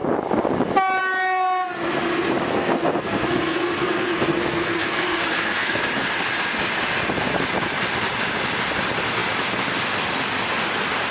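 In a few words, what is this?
freight train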